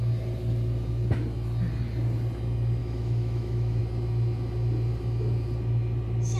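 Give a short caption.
Steady low hum inside an electric multiple-unit commuter train carriage.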